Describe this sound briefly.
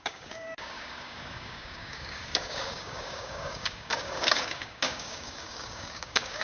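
Skateboard wheels rolling on asphalt, with loud scrapes and clacks of the board.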